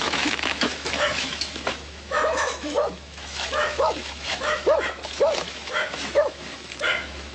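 Small dog barking in a quick run of about ten short barks, starting about two seconds in, with scraping and knocking in the debris at the start.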